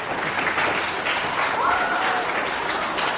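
Audience applauding with steady clapping, with a short call from the crowd about one and a half seconds in.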